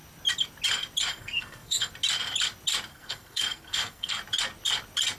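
Wicked Chops micro practice pad being screwed by hand onto a cymbal stand's threaded mount: an uneven run of small ticks and clicks, about four a second.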